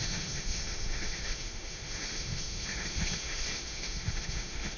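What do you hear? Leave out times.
Fischer skis sliding down packed snow: a steady hiss of the bases and edges on the snow, with a low rumble of wind on the microphone.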